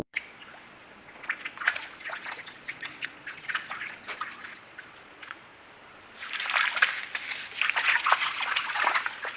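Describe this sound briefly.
White-tailed deer wading in a shallow creek, water sloshing and splashing unevenly with its steps.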